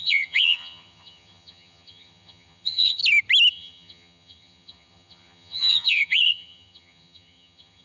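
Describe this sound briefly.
Orange-headed thrush singing: short phrases of swooping whistled notes.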